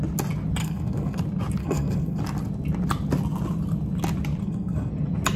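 Eating batter-fried chicken livers: chewing with short crisp crunches scattered through, over a steady low hum.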